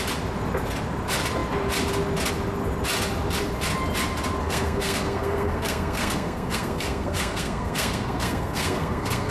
another escalator at the Kaponiera underpass in the center of Poznan. this escalator makes some really nasty metalic, grinding clashes. (roland r-07)